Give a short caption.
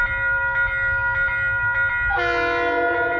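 Grade-crossing warning bell ringing steadily as a Metro-North commuter train approaches.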